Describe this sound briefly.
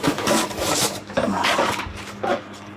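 A cardboard shipping box being opened and handled: scattered clicks, knocks and scrapes.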